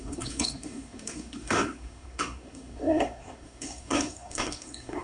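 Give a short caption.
Irregular light clicks and taps of plastic and wires being handled on an opened kitchen weighing scale.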